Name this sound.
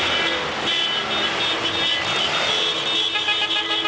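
siren and horns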